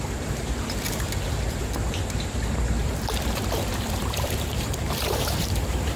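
A small hooked fish dropping back into the water and splashing at the surface: a sharp smack about three seconds in, then more splashing about two seconds later. Underneath is a steady low noise of wind and water.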